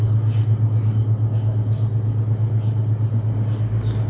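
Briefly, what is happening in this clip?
Mitsubishi Electric four-way ceiling cassette air conditioner running: a steady low hum with a fast, even flutter.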